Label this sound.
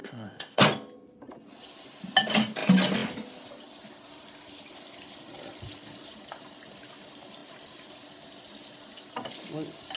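water tap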